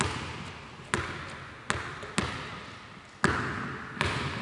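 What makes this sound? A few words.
basketball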